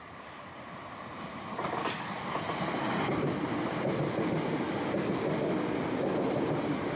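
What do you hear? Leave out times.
Electric multiple-unit passenger train passing.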